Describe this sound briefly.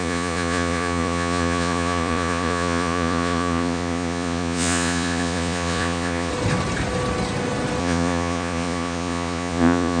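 Horizontal hydraulic baler running.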